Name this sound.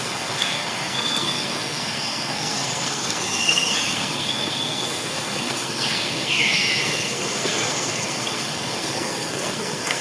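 monkey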